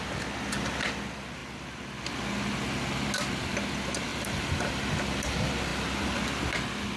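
A door's brass knob and thumb-turn deadbolt being worked to lock it: several sharp, separate clicks and knocks a second or more apart. A low steady hum runs beneath them.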